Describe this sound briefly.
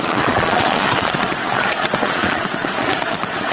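Cars of a ride-on miniature railway rolling along the track, heard from aboard: a steady clattering rattle of wheels on rail, with many quick clicks.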